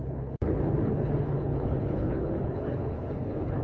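Steady in-cabin driving noise of a car: a low engine and road hum with tyre noise, as picked up by a dashcam. It cuts out abruptly for an instant about half a second in, then carries on at much the same level.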